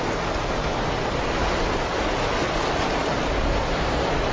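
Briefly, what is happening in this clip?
Steady rush of water: a river swollen by heavy rain running fast over rocky rapids.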